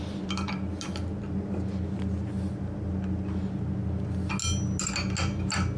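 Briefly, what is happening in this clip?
Metal parts of a belt grinder's work rest clinking and knocking as they are handled and adjusted by hand.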